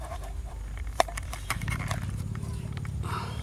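Knife cutting through a water snake onto a wooden chopping board: a few sharp knocks, the loudest about a second in, over a low steady hum.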